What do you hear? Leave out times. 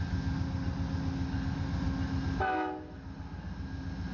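Two Amtrak GE Genesis P42DC diesel locomotives pulling a passenger train away from the station.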